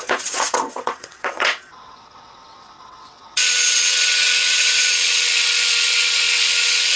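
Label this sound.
bandsaw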